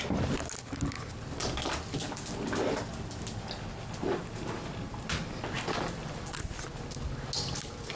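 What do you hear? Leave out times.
Handling noise from a handheld camera being carried and moved: irregular rustles, bumps and clicks.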